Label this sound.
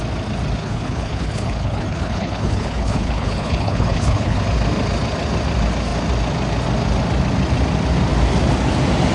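vehicle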